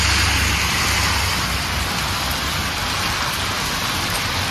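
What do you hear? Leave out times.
Street traffic on wet, slushy roads.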